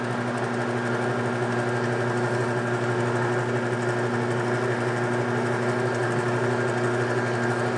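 Electric leather edge burnishing machine running with a steady motor hum as a leather strap edge, wetted with water and saddle soap, is worked against its spinning wooden burnisher.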